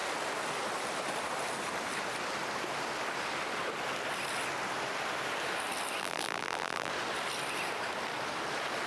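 Steady wash of ocean surf breaking over jetty rocks, an even rushing noise that comes in suddenly right at the start and holds level throughout.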